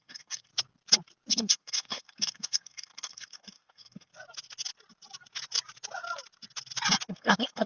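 Small metal screws and nuts clicking and clinking against perforated steel angle bars as a shoe rack is fitted together by hand: an irregular string of sharp little clicks.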